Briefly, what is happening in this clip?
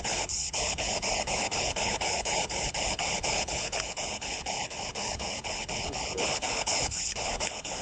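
Spirit box sweeping through radio stations: steady, choppy static hiss.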